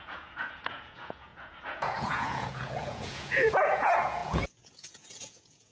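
A dog barking, the loudest barks about three and a half to four seconds in, then the sound cuts off suddenly.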